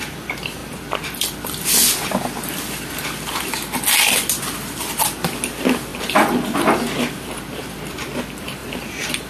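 Close-up eating sounds: biting into a fried samosa and chewing it, the crisp pastry crunching in irregular bites. The loudest crunches come about 4 and 6 seconds in.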